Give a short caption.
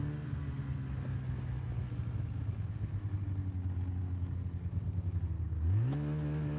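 Snowmobile engine running at a steady speed while under way.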